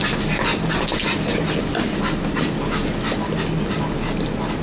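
Eating sounds at a table: a fork clicking and scraping against a plastic bowl, with scattered small clicks from chewing.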